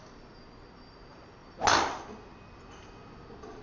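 Golf driver striking a teed ball once, about two seconds in: a single sharp crack with a short ringing tail.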